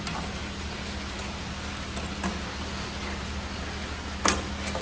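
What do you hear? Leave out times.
Small metallic clicks as a steel brake return spring is worked onto drum brake shoes with needle-nose pliers, over a low steady hum.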